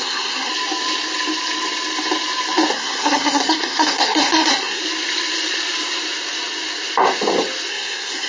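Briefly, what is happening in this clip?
Pork ribs frying with a steady sizzle in an Afghan kazan.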